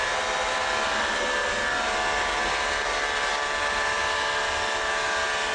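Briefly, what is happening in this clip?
Electric hair clippers running with a steady whine.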